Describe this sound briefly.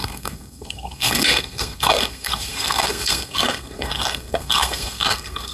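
A person chewing crispy salt-fried bánh chưng (sticky rice cake) cubes close to the microphone.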